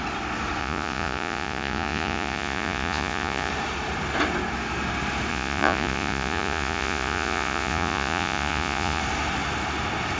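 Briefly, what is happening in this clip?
Diesel engines of hydraulic excavators running steadily while working in deep mud, with a few short metallic clanks and knocks.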